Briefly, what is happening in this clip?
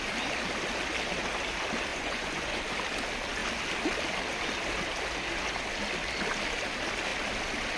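Steady rain falling on the open surface of a flooded lake: an even, unbroken patter of many small drops on water.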